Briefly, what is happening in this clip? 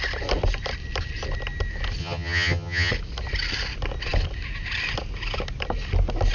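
Losi Micro 1:24 rock crawler crawling over rocks and gravel: its small electric drive whirs while its tyres and chassis clatter on the stones in irregular clicks and knocks.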